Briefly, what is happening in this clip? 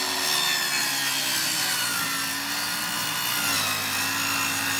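RYU corded circular saw cutting through a plywood board, its motor whine sagging in pitch and recovering as the blade loads up in the cut.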